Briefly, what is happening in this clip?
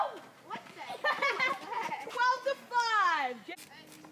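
Boys shouting and cheering in a wiffle ball game, long high yells that rise and fall.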